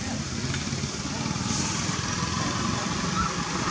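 A motor engine running steadily with a low, fast-pulsing rumble, with faint voices in the background.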